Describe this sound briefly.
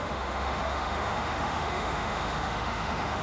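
DAF CF85.410 tipper truck's diesel engine running steadily at idle.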